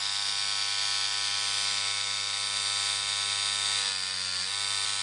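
Dragonfly X2 rotary tattoo machine running at 9 volts with its give screw backed off one full turn: a steady buzz whose pitch sags briefly about four seconds in.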